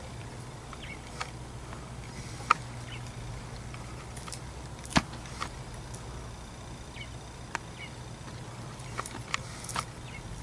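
Crows pecking food from a shallow bowl, their beaks tapping against it in a few sharp, scattered clicks, the loudest about halfway through, over a low steady hum.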